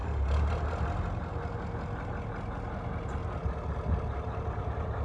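Scania truck's diesel engine running steadily at low speed as the cut-down tractor unit rolls slowly, a low, even sound from its single upright exhaust stack.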